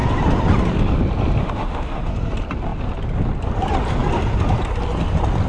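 Wind buffeting the microphone over riding noise as an Altis Sigma electric dirt bike climbs a loose dirt hill, with a faint motor whine that rises near the start and again about three and a half seconds in.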